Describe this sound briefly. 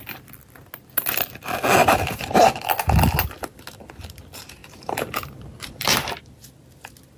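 Small plastic novelty containers being handled and shaken, with sequins, confetti and glitter rattling and crinkling as they pour into a glass dish, in irregular bursts with quiet gaps.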